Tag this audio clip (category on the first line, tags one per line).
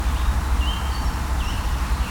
Soundscapes > Nature
raspberry-pi
natural-soundscape
soundscape
phenological-recording
nature
meadow
field-recording
alice-holt-forest